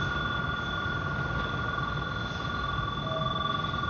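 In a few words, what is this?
station bell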